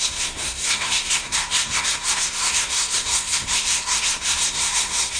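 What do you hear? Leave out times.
Diamond sharpening stone scrubbed back and forth over the cast-iron sole of a rusty hand plane, a rapid, even rasping rhythm of short strokes. The stone is grinding off surface rust so the plane will glide instead of drag.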